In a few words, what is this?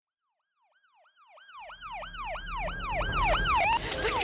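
siren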